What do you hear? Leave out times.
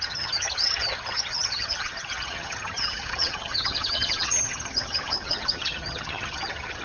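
Small songbirds singing quick chirps and fast trills.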